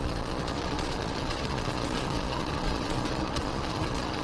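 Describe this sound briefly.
Steady road noise inside the cabin of a 2019 Subaru Forester X-Break cruising on a wet expressway: the tyres on the wet surface and the car's running drone.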